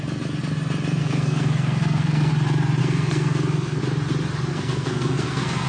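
Engine of a motor vehicle running nearby, a steady low hum that grows louder to about halfway through and then eases off slightly.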